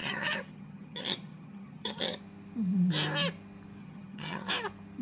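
African grey parrot chick giving short begging calls, roughly one a second, while being syringe-fed hand-rearing formula.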